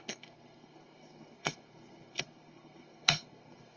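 Panini Select hockey cards being handled and shuffled by hand, just out of their foil pack: a few soft clicks at the start, then three more distinct card flicks spread out over the next few seconds.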